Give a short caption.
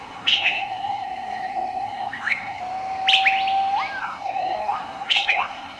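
Birdsong: long whistled notes, each ending in a sharp upward slur, mixed with quick rising chirps.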